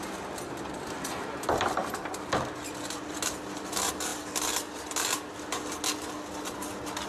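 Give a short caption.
Large lathe turning with a steady hum while its cutting tool peels curled steel chips off the workpiece.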